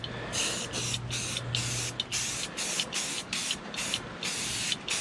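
Aerosol can of Krylon black spray paint hissing in short, quick bursts, about two or three a second, as the nozzle is pressed and released to mist paint onto the wood.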